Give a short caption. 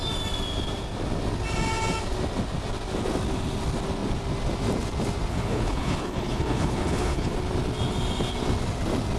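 Wind rushing over a lavalier microphone fitted in a rider's helmet and the rumble of a scooter riding through city traffic, with other vehicles' horns honking several times.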